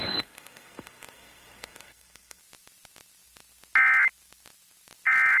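Low hiss of dead air from an FM broadcast with faint clicks, then, about four seconds in, two short bursts of Emergency Alert System data tones just over a second apart. These are the SAME end-of-message code that closes the alert.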